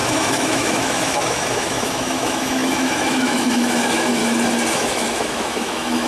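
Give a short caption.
Passenger coaches of a train rolling past close by, wheels rumbling and clicking on the track.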